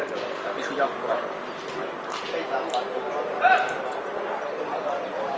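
Distant shouts and calls of football players and spectators across an open pitch, with a louder shout about three and a half seconds in.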